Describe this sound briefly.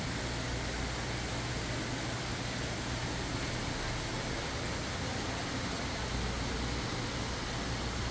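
Steady rushing of indoor artificial waterfalls pouring into a large aquarium pool, with a low hum underneath.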